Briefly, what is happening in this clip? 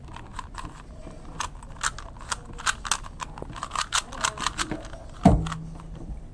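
3x3x3 Rubik's Cube turned fast in the hands: quick runs of plastic clicking as the layers snap round, in bursts with short pauses between.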